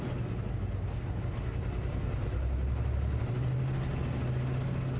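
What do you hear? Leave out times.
Semi truck's diesel engine and drivetrain heard from inside the cab, a steady low rumble as the loaded truck pulls through a roundabout and picks up speed onto the highway.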